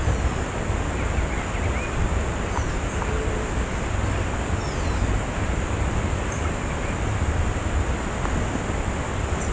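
Outdoor ambience with wind rumbling on the microphone and a steady high-pitched tone, with a few faint, short bird chirps and falling whistles now and then.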